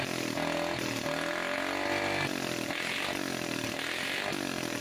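Yamaha Mio M3 scooter's single-cylinder engine revved repeatedly through a bored-out "bobokan" exhaust. Each throttle blip rises and falls about once a second, with one longer, higher rev near the middle.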